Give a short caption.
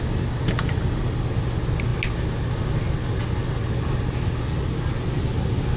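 Indoor HVAC air handler running: a steady low hum and rush of its blower.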